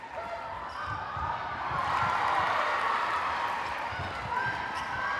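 Court sound from an indoor netball match: short squeaks and thuds from players' shoes and the ball on the wooden court, over a crowd noise in the hall that swells about halfway through and then eases.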